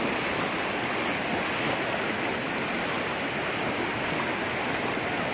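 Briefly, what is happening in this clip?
Muddy floodwater rushing across a road and spilling over its edge, a steady, unbroken rushing.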